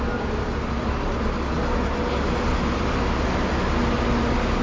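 Intercity coach engine idling close by: a steady low rumble with a faint hum over it.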